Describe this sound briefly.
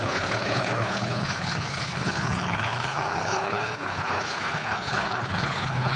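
Demolition derby cars' engines running hard and revving, their pitch rising and falling over a steady drone.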